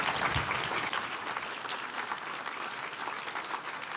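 Audience applauding, many hands clapping, easing off slightly toward the end. A brief low thump about half a second in.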